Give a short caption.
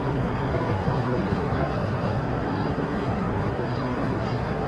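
Steady noise of freeway traffic.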